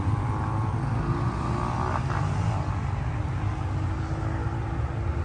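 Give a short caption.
A steady low outdoor rumble with faint steady tones above it.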